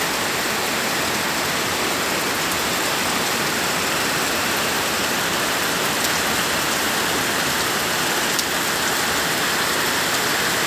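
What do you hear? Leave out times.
Heavy rain pouring steadily onto trees, foliage and a roof, a continuous dense hiss.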